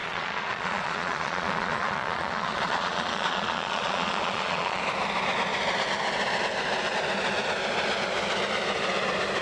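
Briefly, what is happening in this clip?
South African Railways class NGG16 Garratt steam locomotive working a freight train, with the wagons rattling over the rail joints.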